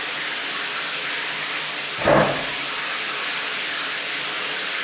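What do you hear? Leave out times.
Shower running: a steady hiss of water spray.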